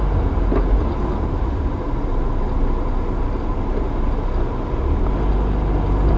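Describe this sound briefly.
A car driving: a steady low rumble of engine and road noise, heard from inside the car's cabin.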